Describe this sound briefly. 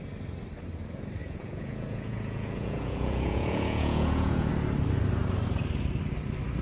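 A vehicle passing by.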